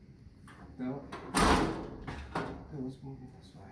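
Metal front frame of a gas fireplace being lifted off, with small knocks and one loud, short scraping clatter about one and a half seconds in as it comes free. The frame's wall bracket pulls out along with it.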